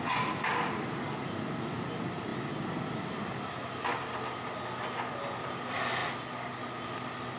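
Steady drone of fire truck engines running, with a few brief distant shouts and a short hiss near six seconds in.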